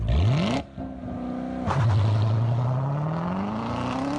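Chevrolet Corvette C7's V8 revving hard as the car launches and pulls away. About two seconds in the pitch drops sharply at an upshift, then climbs steadily as the car keeps accelerating.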